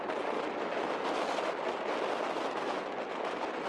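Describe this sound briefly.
Strong gusty wind buffeting the microphone: a dense, rough rushing noise with no clear engine tone.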